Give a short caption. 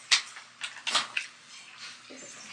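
A person eating spicy jjamppong noodles: a series of short slurps and sharp breaths through the mouth.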